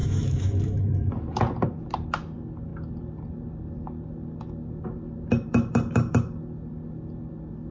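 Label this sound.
spoon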